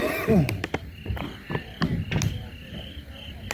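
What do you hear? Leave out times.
Crickets chirping in short, evenly spaced pulses, with sharp clicks and crinkles from a plastic snack bag being handled.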